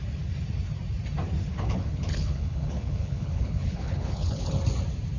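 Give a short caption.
Loaded centre-beam lumber flatcars of a freight train rolling past: a steady low rumble of wheels on rail, with a few faint clicks.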